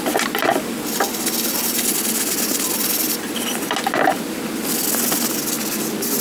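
A wooden hammer handle being handled while it is wiped with a linseed-oil rag: two brief clusters of light clicks and knocks, about three and a half seconds apart, over a faint hiss.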